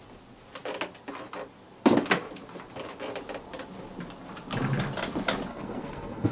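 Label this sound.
knocks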